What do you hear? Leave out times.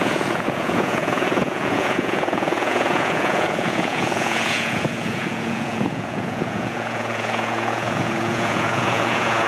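Sikorsky S-76 helicopter running at full power as it hovers low and moves away, with a steady rotor and turbine drone that slowly fades.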